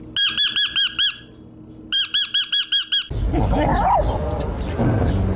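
A bird calling in rapid, evenly repeated arched chirps, about nine a second, in two runs separated by a short pause. Then a louder, rougher animal sound takes over with one sharp rising-and-falling cry.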